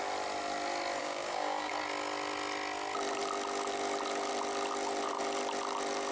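Magimix Nespresso capsule coffee machine brewing: its pump buzzes steadily, then about two and a half seconds in grows louder and fuller, with rapid crackling as the coffee pours into the mug.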